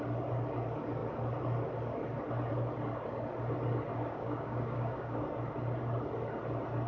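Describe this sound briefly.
Electric box fan running steadily: an even whir with a low motor hum that swells and fades at a regular beat.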